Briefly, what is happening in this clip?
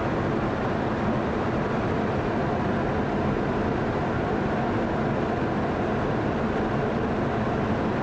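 Steady wind and engine noise inside a Boeing 707's flight deck in flight, an even rush with a low hum and a higher tone held constant under it.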